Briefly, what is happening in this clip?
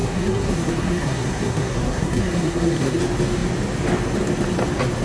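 Steady machine hum with a faint constant tone.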